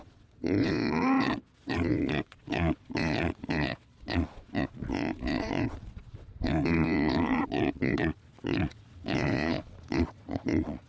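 Several pigs grunting close by in a rapid string of short calls, with a couple of longer, drawn-out calls about half a second in and about six and a half seconds in.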